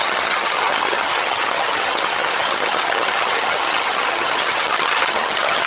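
Steady rushing hiss of water being forced through a Grayl GeoPress purifier cartridge as its press is pushed down, with a few faint clicks near the end.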